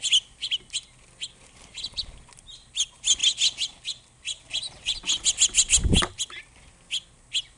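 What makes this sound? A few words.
songbirds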